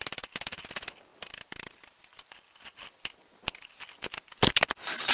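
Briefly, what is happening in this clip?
Irregular clicks, knocks and scraping rustles of hands-on work with metal feed-line parts and of boots moving through wood-shavings litter.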